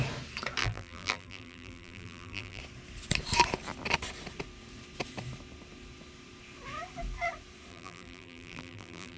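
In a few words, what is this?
cries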